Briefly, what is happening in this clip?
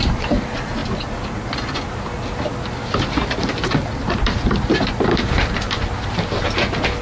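Goldendoodle puppies playing on a wooden deck: scattered light clicks and taps of paws and claws on the boards.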